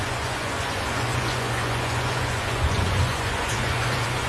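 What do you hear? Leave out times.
Steady rain falling.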